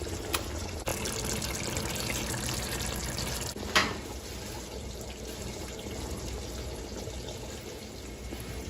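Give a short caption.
Chickpea stew gravy being ladled from a pot and poured into an aluminium foil tray: liquid sloshing and dribbling, with a few sharp knocks of the ladle.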